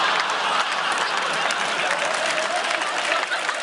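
Large audience applauding and laughing, the applause slowly tailing off toward the end.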